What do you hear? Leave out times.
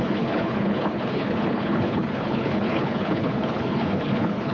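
Loud, continuous mechanical rattling and clattering of coal-mine machinery underground, thick with small metallic knocks and no letting up.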